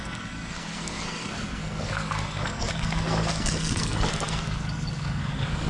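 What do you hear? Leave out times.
Shallow rocky stream running steadily.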